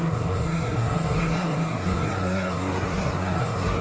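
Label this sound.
engine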